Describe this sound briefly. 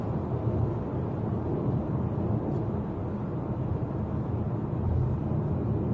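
Steady road and engine noise of a moving car, heard from inside the cabin through a dash cam's microphone.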